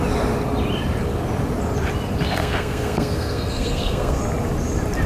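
Backyard-woods ambience of birds and insects, with a single sharp snap about three seconds in as a disc golf drive is thrown. A bird starts a run of quick falling chirps near the end.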